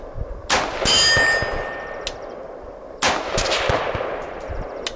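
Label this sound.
rifle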